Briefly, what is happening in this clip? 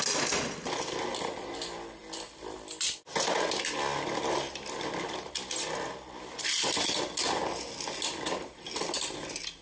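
Two Beyblade Burst spinning tops whirring in a plastic stadium, with many sharp clacks as they hit each other and the stadium wall.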